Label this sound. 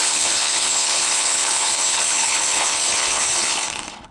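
cordless ratchet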